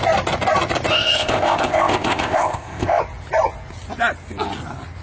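Young puppy barking in short, high yaps as it lunges on its line at a swung bite sleeve, in quick succession at first, then spaced about half a second apart.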